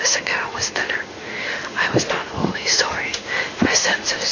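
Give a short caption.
Whispered speech: a person reading a book aloud in a steady whisper with crisp s-sounds.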